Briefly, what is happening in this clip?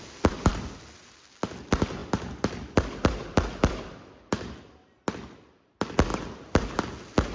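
A Broekhoff 1.2-inch 200-shot fireworks cake firing in rapid succession.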